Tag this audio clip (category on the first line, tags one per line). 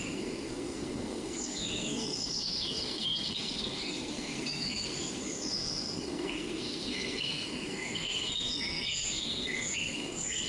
Soundscapes > Nature
alice-holt-forest
Dendrophone
modified-soundscape
sound-installation
soundscape